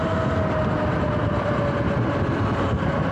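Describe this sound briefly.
Sur-Ron X electric dirt bike on pavement.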